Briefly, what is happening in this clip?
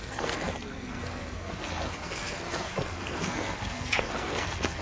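Shallow seawater sloshing and lapping among rocks, with scattered small splashes, over a steady rumble of wind on the microphone.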